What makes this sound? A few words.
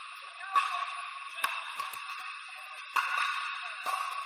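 pickleball paddle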